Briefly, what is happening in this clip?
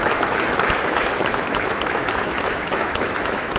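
Audience applauding.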